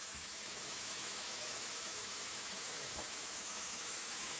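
A steady, even hiss, with two faint soft knocks.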